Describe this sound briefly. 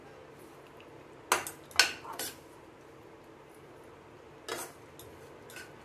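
Steel spoon clinking and scraping against a stainless-steel kadhai and a small steel measuring bowl while scooping a coarse ground dry-fruit mixture.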